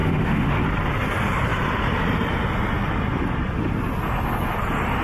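Steady road traffic noise from cars and trucks running along a city street.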